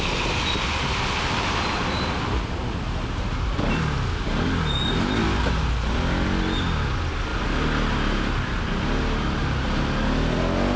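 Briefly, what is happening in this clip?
Motorcycle engine speeding up, its pitch rising several times as it goes up through the gears.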